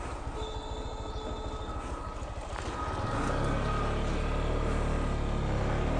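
Lifan KPR 165 motorcycle's single-cylinder engine running as the bike rides along, getting louder about three seconds in.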